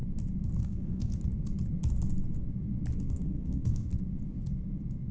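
Typing on a computer keyboard: irregular keystroke clicks as code is entered, over a steady low background hum.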